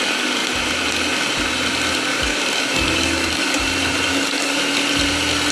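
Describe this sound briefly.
Electric food processor switching on and running steadily, its motor and blade grinding boiled moong daal with onion, green chilies and spices into a coarse filling.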